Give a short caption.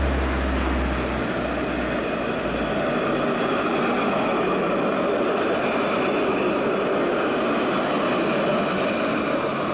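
Alstom Citadis tram passing close by, giving a steady rolling noise of wheels on rails.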